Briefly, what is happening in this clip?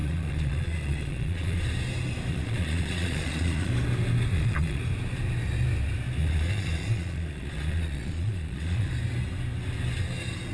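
Double-stack intermodal container train passing close by.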